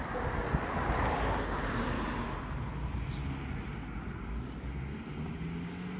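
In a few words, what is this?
dog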